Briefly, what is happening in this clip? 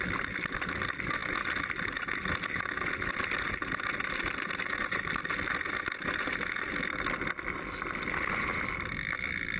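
Mountain bike riding fast down a rough dirt trail: a constant rush of tyres and wind with many small rattles and knocks as the bike jolts over the ground, picked up by a camera fixed to the seatpost.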